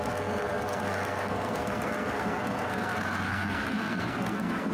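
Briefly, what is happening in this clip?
O scale model steam train running along hand-laid track, its motor and wheels making a steady rumble with regular pulses.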